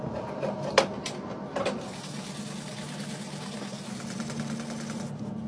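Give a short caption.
Sandpaper rubbed by hand along a steel knife blade, a dry hissing scrape.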